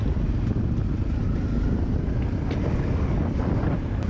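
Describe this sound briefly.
Single-cylinder trail motorcycle engine running while the bike is ridden over a rough dirt and stone track.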